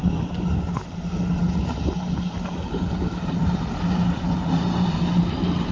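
Motorboat engine running steadily at speed, a constant hum, with water rushing and wind noise.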